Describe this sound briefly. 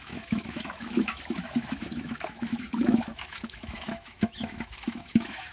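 A metal cooking pot being scrubbed by hand with water: uneven rubbing and scraping strokes on the metal, with water sloshing in the pot.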